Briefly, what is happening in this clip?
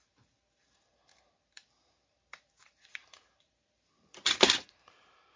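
Adhesive foam pad being peeled off a laptop battery: faint scattered picking and scratching sounds.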